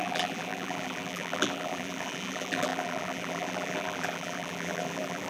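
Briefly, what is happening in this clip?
Demolition-site machinery, with excavators working rubble, heard from above as a steady mechanical din.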